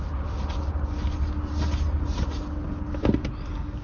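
Steady low machinery rumble with a constant hum, and two sharp knocks, about three seconds in and near the end.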